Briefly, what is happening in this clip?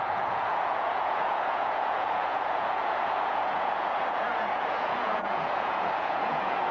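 Stadium crowd noise.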